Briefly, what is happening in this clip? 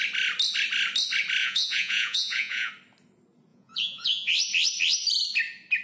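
Asian pied starling singing.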